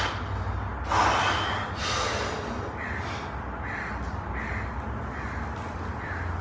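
Hard, sharp breaths from a weightlifter bracing under a loaded barbell for a back squat, the loudest about half a second in. They are followed by a series of short, faint sounds about once a second.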